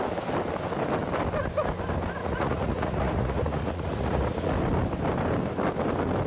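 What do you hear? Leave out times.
Pershing 70 motor yacht running at high speed: wind buffeting the microphone over the steady drone of its twin engines and the rush of the churning wake.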